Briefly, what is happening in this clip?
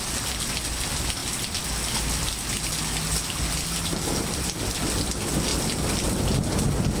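Steady rain falling on leaves, grass and pavement, an even dense hiss.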